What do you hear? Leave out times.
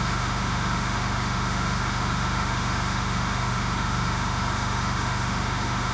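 Engine running steadily.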